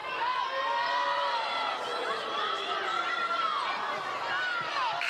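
Basketball arena crowd noise, many voices shouting and calling over one another while play is stopped. A short scorer's-table horn blast sounds about four and a half seconds in, as a substitution is made.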